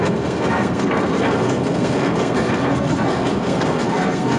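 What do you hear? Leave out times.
Machinery of a water-turbine-era stone-grinding gristmill running at work, here driven by a hydraulic motor: a steady rumble with a dense, fast clatter and rattle that keeps an even level.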